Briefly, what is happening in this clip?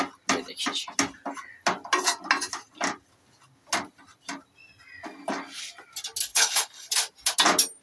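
Metal spoon stirring and scraping dry flour round a metal pot in quick repeated strokes while it is roasted.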